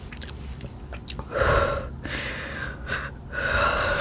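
Close-miked mouth sounds of eating: wet clicks near the start, then two breathy swells, one about one and a half seconds in and one near the end.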